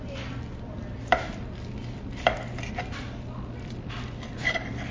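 A knife sawing through the crisp browned crust of baked pork, with soft scraping strokes and sharp clicks of metal cutlery against the plate, the loudest about one and a half and two and a half seconds in.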